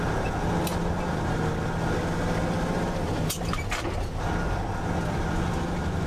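Semi truck's diesel engine running steadily, heard from inside the cab while driving, with a few sharp clicks or rattles about one second and three and a half seconds in.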